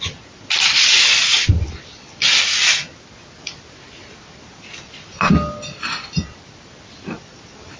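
Two short hisses, then a sharp metallic clink with a brief ringing tone about five seconds in, followed by a few lighter clinks, as metal pliers and a screw knock against a hard surface.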